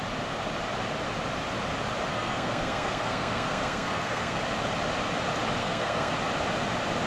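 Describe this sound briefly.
Steady rushing of a flooded river pouring over a low bridge, an even wash of water noise with no let-up.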